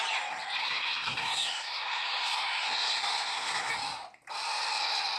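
Baby galah cockatoos giving their raspy, hissing food-begging calls while being syringe-fed. The steady rasp breaks off briefly about four seconds in, then starts again.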